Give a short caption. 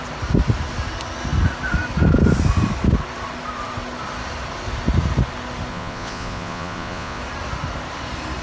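Irregular soft knocks and rubbing from a wooden half-hull model and a paper template being handled as the template is test-fitted, in clusters, over a steady low hum.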